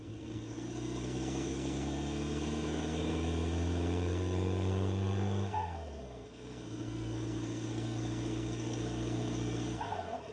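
1985 Volkswagen Vanagon's engine pulling under acceleration, its pitch climbing steadily for about six seconds. It then breaks off and runs at a steady pitch for about three seconds before dropping away near the end.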